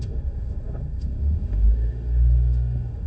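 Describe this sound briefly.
Chevrolet Trailblazer heard from inside its cabin while moving slowly.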